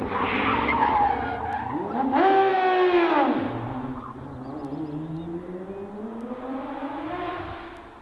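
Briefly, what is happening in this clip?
Porsche 997 GT3 rally car's naturally aspirated flat-six engine at full throttle, climbing in pitch through several quick upshifts.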